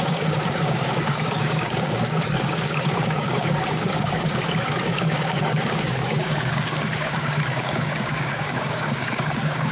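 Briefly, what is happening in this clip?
Shallow stream of water flowing steadily over rocks, a continuous trickling rush.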